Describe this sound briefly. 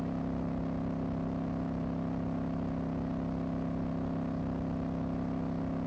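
Triumph Scrambler 1200 XC's 1200 cc parallel-twin engine and exhaust running loud and steady at an even cruising speed, the revs held constant.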